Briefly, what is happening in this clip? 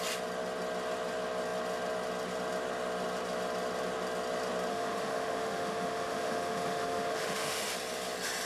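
Woodworking bandsaw running with a Starrett bimetal variable-pitch blade, sawing through thin brass sheet: a steady motor and blade hum under a hissing cut that grows louder and fades back several times as each cut starts and ends.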